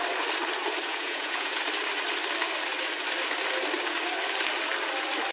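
Steady background hiss of an outdoor place, with a brief voice right at the start and faint distant voices later; the sound drops out completely for a split second near the end.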